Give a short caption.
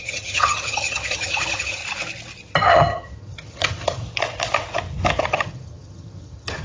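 A batter mixture being beaten by hand in a bowl.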